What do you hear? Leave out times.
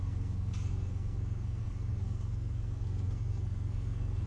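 A semi-truck's diesel engine idling, heard from inside the cab as a steady low rumble.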